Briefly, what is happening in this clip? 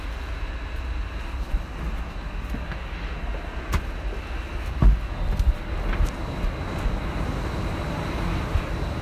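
Factory machinery running steadily: a low rumble with a thin, high, constant hum on top.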